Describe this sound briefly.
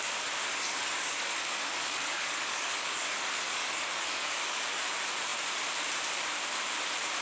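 Steady rain falling on a wet concrete roof, an even hiss that does not let up.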